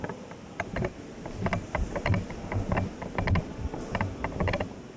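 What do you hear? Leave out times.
Handling noise from a 360° camera being picked up and carried: irregular clicks and soft knocks.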